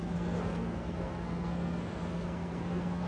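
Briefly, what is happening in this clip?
A boat engine running with a steady low hum under an even wash of water and wind noise.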